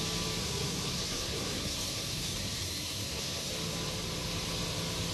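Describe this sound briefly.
CNC vertical machining center milling a shredder blade segment with an end mill: a steady machining noise with several steady tones.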